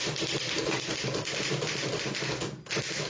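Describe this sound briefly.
Vintage manual typewriter being typed on fast and without let-up: a rapid stream of typebar strikes clacking against the platen, broken by a few brief pauses.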